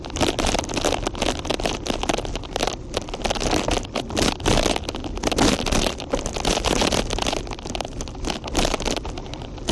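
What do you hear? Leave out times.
Vehicle driving over a rough dirt track: steady running and road noise with frequent knocks and rattles from the bumps.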